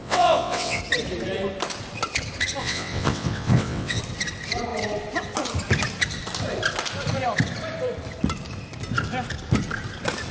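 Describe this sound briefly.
Fast badminton doubles rally: a quick run of racket strikes on the shuttlecock.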